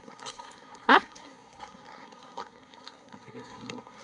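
Footsteps of someone walking along a forest path. About a second in there is a brief, sharply rising voice sound.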